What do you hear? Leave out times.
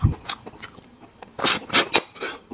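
Close-miked eating of braised marrow bones: wet sucking and slurping as marrow is drawn out of a bone section.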